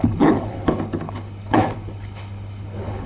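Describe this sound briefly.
A large kitchen knife cutting into a raw butternut squash on a wooden cutting board: irregular scraping and rubbing, with sharp knocks of the knife and squash against the board.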